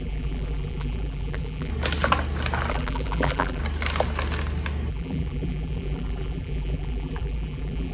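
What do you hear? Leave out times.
Reformed gym chalk blocks being crushed and crumbled by hand.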